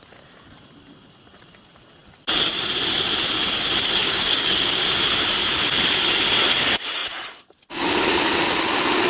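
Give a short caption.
Workshop machine tools running steadily while machining a bronze cylinder end cover.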